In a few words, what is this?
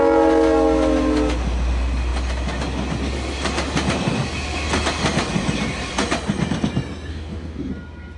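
passenger train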